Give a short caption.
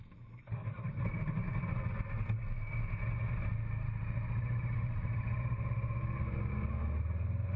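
Motorcycle engine running low.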